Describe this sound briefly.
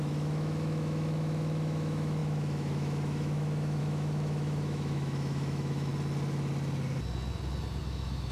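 Diamond T truck's engine running under way, heard from inside the cab with no door glass fitted.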